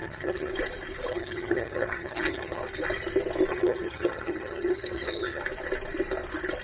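Wet squelching and crackling of fermented plant mass being squeezed by gloved hands in a plastic colander, with the juice trickling through into the bowl below. A faint steady hum runs underneath.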